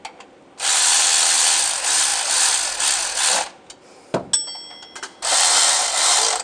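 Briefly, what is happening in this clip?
Light clicks and taps.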